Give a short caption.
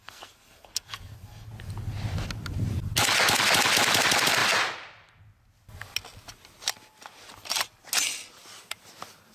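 V-AR 9mm self-loading rifle with a locked breech firing.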